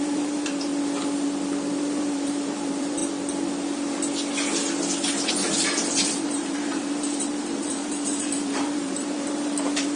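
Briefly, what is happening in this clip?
A metal spoon mixing thick gram-flour batter in a bowl, with scattered clicks and scrapes against the bowl, over a steady low hum.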